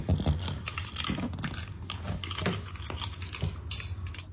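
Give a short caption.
Hands working soft bread dough, and a metal dough scraper cutting and tapping on a floured wooden board: a run of irregular soft taps and clicks.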